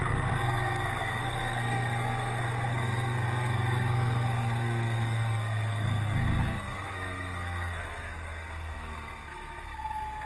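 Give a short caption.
Yamaha F50 four-stroke outboard running steadily at speed with water rushing past the hull.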